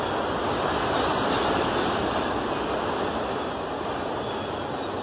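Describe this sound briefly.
Freight train cars rolling past at close range, steel wheels on the rails making a steady, loud rushing rumble that swells slightly now and then.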